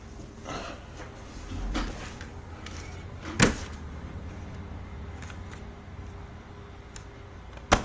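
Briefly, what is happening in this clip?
Shrink-wrapped trading-card boxes being handled: a few soft crinkles and rustles.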